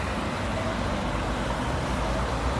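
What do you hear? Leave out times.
Street traffic passing: motor vehicles go by.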